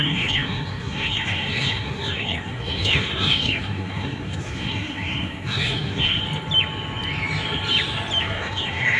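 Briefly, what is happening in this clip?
Small birds chirping: many quick, high, falling chirps, some coming in rapid clusters.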